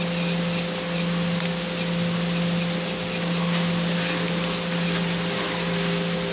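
Steady low hum with a fainter, higher steady tone above it, in a quiet room; a single faint click about one and a half seconds in.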